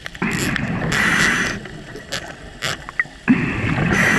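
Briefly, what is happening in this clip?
Scuba diver's regulator breathing underwater.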